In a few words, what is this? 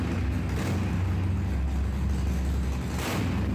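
motorcycle engine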